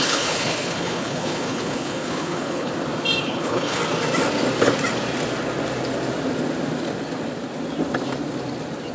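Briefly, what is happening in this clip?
Car running along a street, heard from inside the cabin: a steady engine hum and road noise.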